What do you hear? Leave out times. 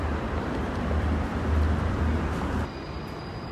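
City street traffic noise, a steady hiss of passing vehicles with a heavy low rumble.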